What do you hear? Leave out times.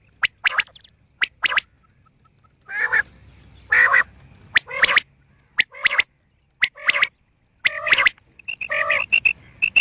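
Common quail calling.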